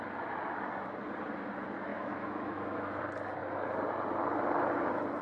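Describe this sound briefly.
HM Coastguard search-and-rescue helicopter flying overhead.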